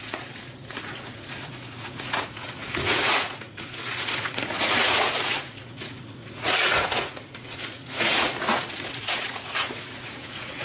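Plastic bubble wrap crinkling and rustling as it is pulled open and slid off a small cardboard box, with several louder swells of crackle.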